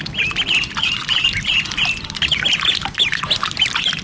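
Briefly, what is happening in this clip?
Ducklings peeping in quick runs of short, high-pitched notes while bathing in shallow water.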